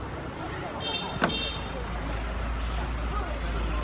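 Outdoor street noise: a steady low rumble with voices in the background, and a brief high-pitched squeal about a second in, cut by a sharp click.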